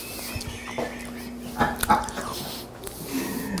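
A person quietly chewing a mouthful of beef and rice, with a few light clicks of a fork against the bowl, a faint steady hum underneath and a soft murmur near the end.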